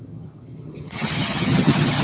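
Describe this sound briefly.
Heavy cyclone rain pouring down.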